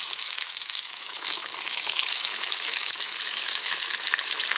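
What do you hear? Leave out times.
Breadcrumb-coated potato patty deep-frying in hot oil in a kadai: a steady, dense crackle of bubbling oil.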